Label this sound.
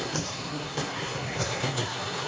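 bird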